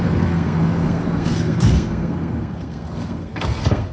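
Steady low hum of the tanker's deck machinery, with two loud clunks of a heavy steel ship's door being handled, about one and a half seconds in and near the end. After the second clunk the hum falls quieter.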